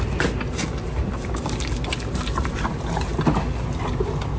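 Horse crunching a hard, dry treat: a run of faint crunches and clicks, with one louder crunch about three and a half seconds in.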